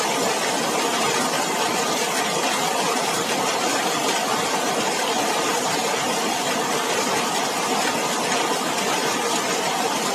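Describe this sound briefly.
Heavy rain falling steadily on a zinc roof, a dense, even patter that does not let up.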